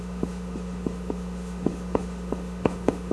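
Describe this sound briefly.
Marker writing on a whiteboard: a string of small, irregular taps as the pen strikes and lifts from the board, over a steady electrical mains hum.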